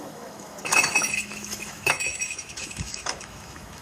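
Two bright, ringing clinks about a second apart, followed by a short dull knock about three seconds in.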